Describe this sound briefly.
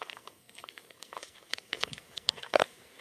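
Footsteps climbing onto a composite deck: a few quiet scuffs.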